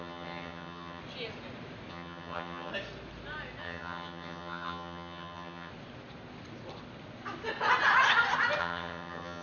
Soundscapes > Urban
Cardiff - 12 - Womanby St 02
cardiff, citycentre